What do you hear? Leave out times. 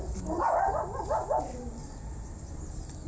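Animal calls.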